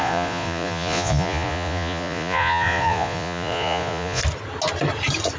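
A cat meowing once, about two seconds in. Around it come a few sharp knocks as whole tilapia are handled in a stainless steel bowl.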